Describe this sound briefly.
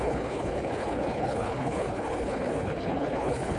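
A Rinkai Line 70-000 series electric train running at speed, heard from inside the passenger car. The wheels on the rails make a steady rumble.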